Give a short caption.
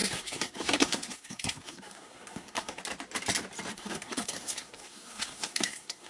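Packing tape being picked at, peeled and torn off a cardboard box, with the cardboard flaps scraping and rustling in an irregular run of crackles.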